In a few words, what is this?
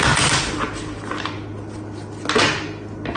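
playing cards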